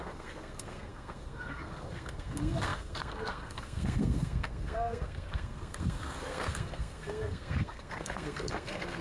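Indistinct voices talking outdoors, with a few sharp clicks and a loud, dull low rumble about three and a half seconds in.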